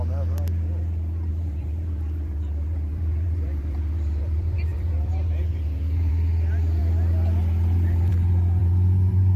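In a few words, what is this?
car engine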